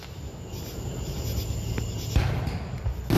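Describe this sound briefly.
Aerial fireworks shells bursting in irregular runs of sharp bangs.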